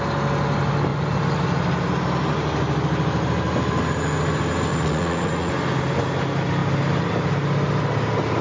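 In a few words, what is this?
diesel railcar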